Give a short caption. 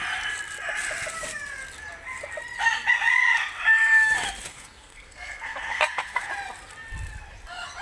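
Backyard chickens clucking and roosters crowing over and over.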